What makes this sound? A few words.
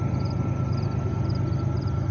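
insects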